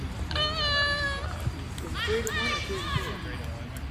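Distant voices shouting across a soccer field: one long, held high call about half a second in, then a few shorter shouts about two seconds in.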